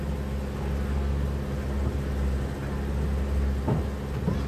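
Tour boat's engine running steadily underway, a low, even drone.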